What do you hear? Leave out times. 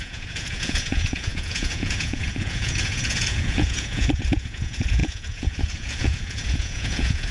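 Bobsled running down an iced track: the runners hiss and rumble on the ice and the sled rattles, growing steadily louder as it gathers speed.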